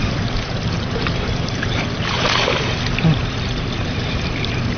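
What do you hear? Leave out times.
Fast-flowing river water with a steady low hum.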